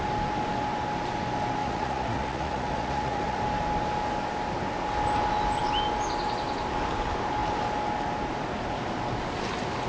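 Steady rush of a river's fast current and rapids below a dam, with a steady hum running through it. A few faint chirps come about halfway through.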